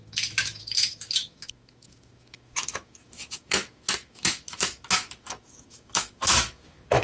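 Irregular sharp clicks and taps of small plastic instrument-cluster parts and tools being handled on a bench as the cluster's stepper motors and gauge needles come off, with a short pause about one and a half seconds in.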